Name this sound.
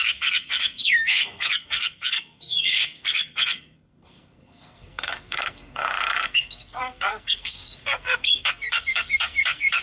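myna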